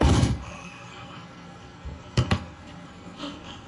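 A loud thump about a quarter second in, then two sharp knocks close together about two seconds later, with faint laughter near the end.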